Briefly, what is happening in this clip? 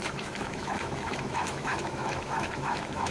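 Thick beetroot halwa bubbling and popping in a pan as its milk cooks down, with a spoon stirring through it.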